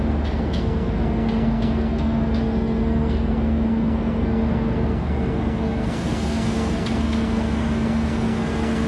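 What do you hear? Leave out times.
Trains standing at a station platform with their engines running: a steady hum over a low rumble.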